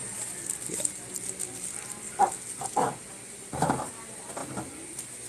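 Unboxing handling noise: a plastic bag crinkling and a small box being pulled from its white foam packaging insert. There are a few short squeaks and knocks, the sharpest about two, two and a half and three and a half seconds in.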